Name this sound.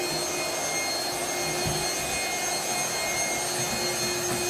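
vacuum cleaner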